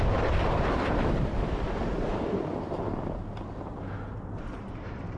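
Wind rushing over the microphone of a camera on a skier heading downhill, strongest at first and fading away about halfway through.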